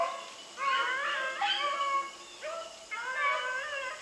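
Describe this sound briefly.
A pack of beagles baying on a running chase, several dogs giving voice at once in overlapping howls.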